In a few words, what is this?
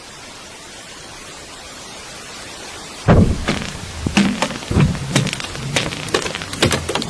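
thuds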